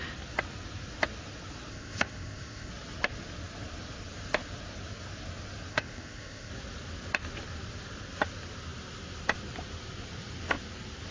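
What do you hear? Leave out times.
Knife chopping onion on a cutting board.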